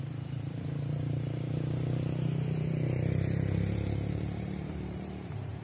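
A motor vehicle's engine running steadily as it passes close by, growing louder to a peak about halfway through and then fading away.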